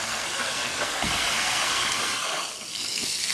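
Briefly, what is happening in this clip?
Water gushing from a spray nozzle and splashing into a shallow pool, a steady rushing hiss whose level shifts abruptly a few times.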